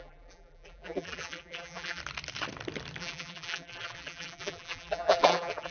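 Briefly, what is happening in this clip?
Crinkly plastic wrappers from an L.O.L. Surprise toy ball being crumpled and torn open by hand, in crackling stretches with two brief pauses.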